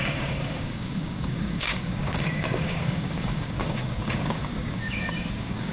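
Steady low background hum with a few sharp clicks: one strong click about one and a half seconds in and two fainter ones within the next second.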